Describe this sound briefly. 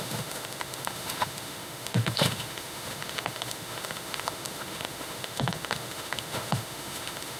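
Dead wood snapping: a handful of sharp cracks as dry sticks and branches are broken.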